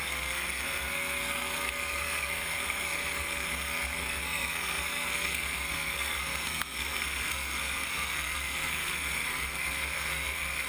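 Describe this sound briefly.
Cosmos weight-shift microlight trike's engine and propeller at takeoff power.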